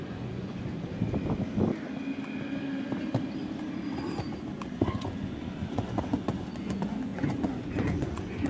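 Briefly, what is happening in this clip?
A show-jumping horse cantering and jumping on sand footing: its hoofbeats come as scattered sharp knocks over a steady low rumble.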